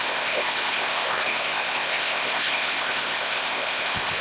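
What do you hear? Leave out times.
Steady outdoor ambience: an even rushing hiss with two faint, continuous high-pitched tones running through it, and no elephant calls or splashing standing out.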